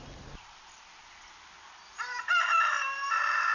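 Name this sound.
rooster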